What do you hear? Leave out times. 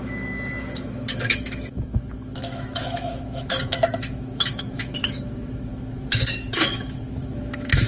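Water being poured into the copper boiler of a Belgian balance siphon coffee maker, with metal and glass clinks from its fittings.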